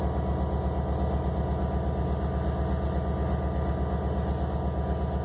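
Diesel-electric locomotive engine idling steadily, with a deep, even rumble that pulses quickly and does not change.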